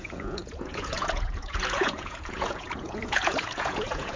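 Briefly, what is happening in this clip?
Swimming pool water being splashed and stirred by a person: irregular splashes and trickling, with several sudden louder slaps of water.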